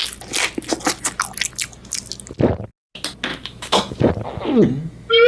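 Close-up eating sounds: a person biting and chewing candy, a marshmallow Peep, then a second person chewing a gummy, with many quick crisp crunches and wet chewing clicks. After a brief cut to silence, a short falling and then rising 'mmm' of tasting comes near the end.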